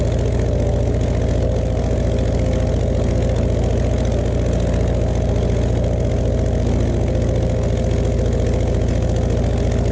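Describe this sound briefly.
Verner 3V three-cylinder radial aircraft engine running with its propeller turning.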